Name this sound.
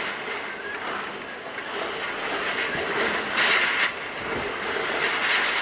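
wind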